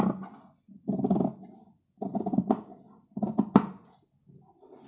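Large tailor's shears cutting down through layered fabric in about five strokes, roughly one a second, each a short rasp with a sharp click as the blades close.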